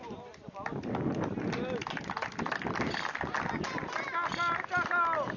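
Several people shouting and calling out at once on a football pitch, with high, drawn-out shouts near the end and sharp claps among them.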